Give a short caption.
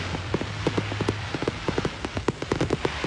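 Fireworks crackling and popping in a dense, rapid rattle like heavy rain, with low steady tones underneath that change pitch a few times.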